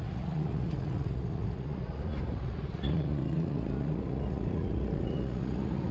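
Street traffic noise, with a motor vehicle engine running steadily close by.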